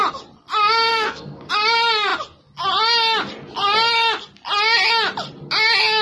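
Newborn baby crying in a steady run of wails, about one a second, each one rising and then falling in pitch.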